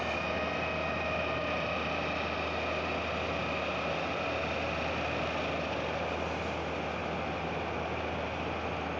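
Heavy construction machinery running steadily: a low engine hum under a constant high whine.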